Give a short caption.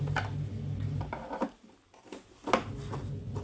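Hand screwdriver turning screws into a subwoofer cabinet to fasten the woofer, with scattered small clicks and creaks of the screws and tool.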